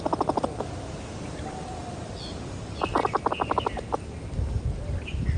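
A young grizzled giant squirrel giving two rapid rattling chatters, each about a second long: one at the start and one about three seconds in.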